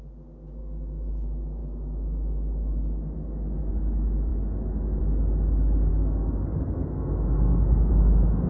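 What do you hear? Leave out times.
A horror-style soundtrack drone: a low rumble that swells steadily louder.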